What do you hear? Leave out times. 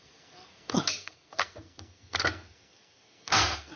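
Pneumatic nail gun driving nails into a wooden frame.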